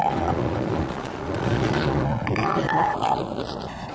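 UV flatbed printer's print carriage pushed by hand along its rail with the carriage motor unpowered, giving a steady low rumble for about two seconds, then a few light clicks.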